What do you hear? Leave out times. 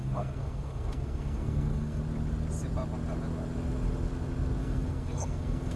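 Opel Kadett C 1204's four-cylinder engine heard from inside the cabin, pulling under load with its pitch climbing slowly.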